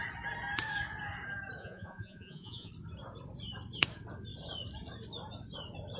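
A rooster crowing once, faintly: one long call of about two and a half seconds that sags a little at the end. There is a steady thin high tone underneath, and two sharp clicks, about a second and about three and a half seconds in.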